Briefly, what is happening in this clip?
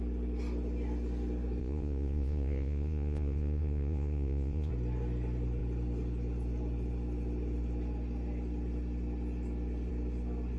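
Steady low hum of an aquarium filter pump, a few fixed tones that hold without change.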